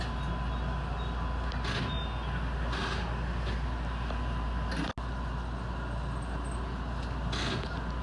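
Electric commuter train running, heard from inside at the front of the car: a steady rumble of wheels and motors with a faint constant whine, a few short swells of noise, and one sharp click about halfway through.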